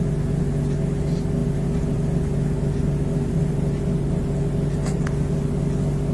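A steady low mechanical hum that holds even throughout, with two faint clicks about four and a half seconds in.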